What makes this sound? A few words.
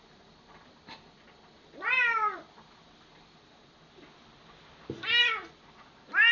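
cat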